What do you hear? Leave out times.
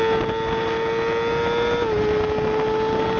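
Kawasaki ZX-6R 636 inline-four engine at high revs, recorded on board the bike with wind rush. The pitch climbs slowly on a straight.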